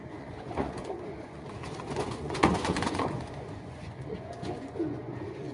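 Domestic highflyer pigeons cooing, with a short scuffle of knocking noise near the middle.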